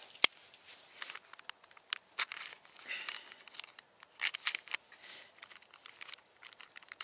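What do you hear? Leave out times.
Plastic food packaging crinkling and tearing as it is cut open with a knife, in short crisp bursts.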